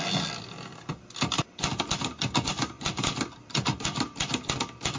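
Typewriter typing: after a short hissing noise, the keys strike in quick, irregular clicks, several a second, for about four seconds before stopping abruptly.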